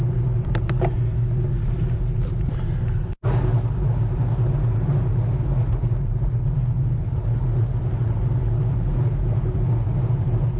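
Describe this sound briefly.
Loud, steady rumble of wind buffeting a bike-mounted camera's microphone, mixed with the tyre and road noise of a road bicycle riding at speed.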